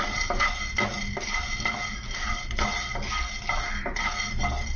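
A wooden spatula stirring and scraping whole black peppercorns as they dry-roast in a nonstick pan, the hard peppercorns clicking and rattling against the pan. Repeated strokes, about two or three a second, with one sharp click about a second in.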